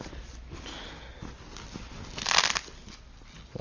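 Fabric gym bag being handled, rustling softly, with one brief louder rasp a little past halfway.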